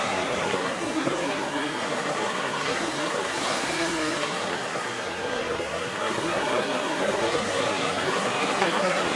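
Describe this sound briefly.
A JCB crawler excavator's diesel engine runs steadily under load while its bucket digs into the hillside soil.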